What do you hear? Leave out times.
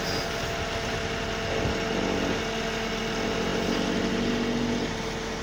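Truck-mounted aerial work platform running: a steady engine and hydraulic hum with a faint held whine that comes and goes as the boom lowers the basket.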